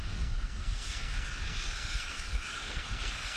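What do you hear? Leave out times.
Steam-hauled train passing close by.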